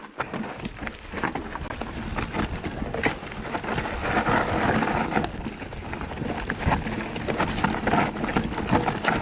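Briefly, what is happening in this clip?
Electric enduro mountain bike (Lapierre GLP2) riding down a rocky singletrack.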